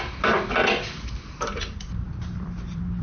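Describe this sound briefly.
Short metal clicks and clinks of a 6 mm hex-bit hand tool being fitted and worked on the front fender's mounting bolts.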